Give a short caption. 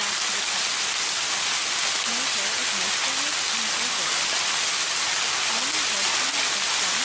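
Steady rain, an even hiss with no breaks, with a faint spoken voice mixed low beneath it reciting affirmations.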